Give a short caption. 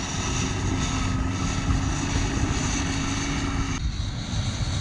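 Farm tractors running with haymaking machinery. First a tractor engine runs with a steady whine while towing a round-bale wrapper; after cuts, a tractor and round baler run.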